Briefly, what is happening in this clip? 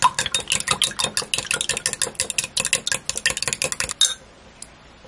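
Kitchen prep sounds: scattered knocks and clinks of utensils and dishes.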